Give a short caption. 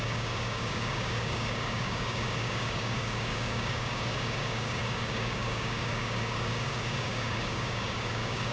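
Single-engine light aircraft's piston engine and propeller running steadily in flight, heard inside the cabin as an unchanging drone with a strong low hum.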